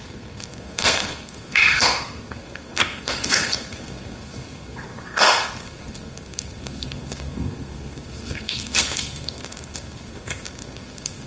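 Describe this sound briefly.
Small plastic containers snapped open and handled: a series of sharp clicks and pops.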